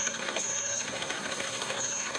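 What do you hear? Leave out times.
Retrol single-cylinder model steam engine running fast on compressed air: a rapid, even chuffing exhaust beat.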